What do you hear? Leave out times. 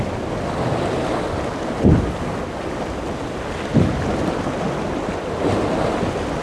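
Boat with quad outboard motors running through choppy inlet waves.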